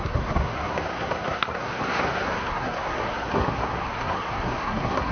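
Steady wind noise, wind blowing across the microphone, with a small click about one and a half seconds in.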